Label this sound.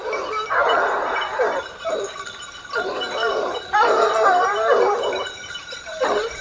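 dog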